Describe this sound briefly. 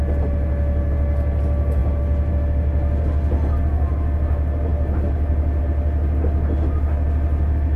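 KiHa 110 diesel railcar's engine running steadily under load as it climbs a long grade, a deep drone with a faint steady whine above it and light clicks from the track.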